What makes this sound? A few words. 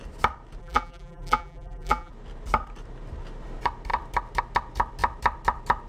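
knife chopping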